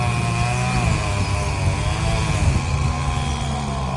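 Petrol strimmer running in the distance, its engine pitch wavering up and down slowly.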